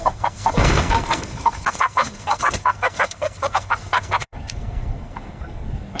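Hen squawking in rapid, repeated alarm calls, about four a second, as she is caught by hand. The calls cut off suddenly about four and a half seconds in, leaving a few faint clicks.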